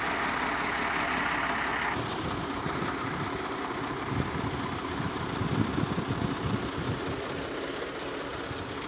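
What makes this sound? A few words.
tractor engine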